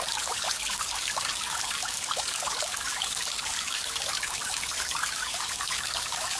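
Small garden pond fountain spraying fine jets of water that fall back and patter steadily onto the pond surface, with many single drops plinking.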